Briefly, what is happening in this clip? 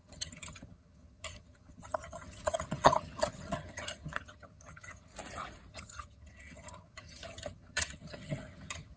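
A dog chewing a freeze-dried venison treat.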